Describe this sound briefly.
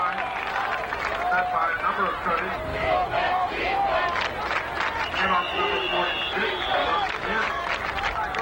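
Football crowd in the stands: many voices talking and calling out.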